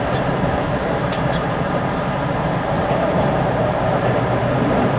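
Keisei Skyliner electric train running at speed, heard from inside the passenger car: a steady low rumble of wheels and motors, with a few light clicks.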